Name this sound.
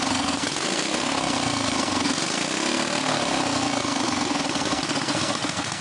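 mini bike engine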